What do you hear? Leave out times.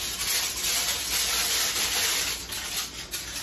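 Handling at a kitchen oven and stove.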